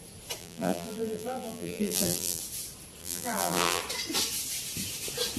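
People talking faintly in short remarks, including a questioning "hah?", with a soft hiss in the middle.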